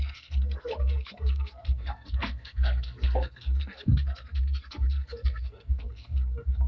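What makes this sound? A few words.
pig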